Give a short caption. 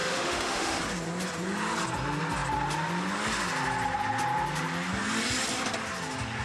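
Drift cars sliding through corners, engines revving up and down over and over with long, wavering tyre squeal.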